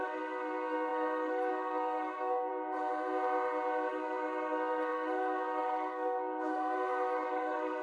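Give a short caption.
Ice hockey goal horn sounding one long, steady blast.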